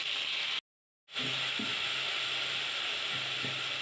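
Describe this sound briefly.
Ground fennel, green chilli and garlic paste sizzling in hot oil in an aluminium pot, being stirred with a spatula.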